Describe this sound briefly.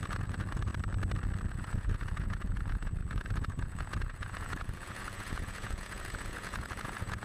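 E-flite Opterra 2 m flying wing's electric motor and pusher propeller running as it taxis on asphalt, heard from a camera mounted on the plane: a steady propeller whir over the rolling noise of its small wheels on the road.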